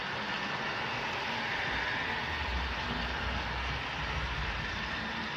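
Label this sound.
model train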